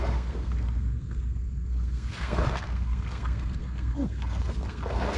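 Water splashing and sloshing in repeated swells over a steady low hum.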